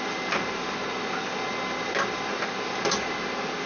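Sharp plastic clicks and knocks from unlatching and handling the front panel of an Avaya Definity PBX cabinet, four in all, the third one doubled, over the steady hum of the freshly powered-up system.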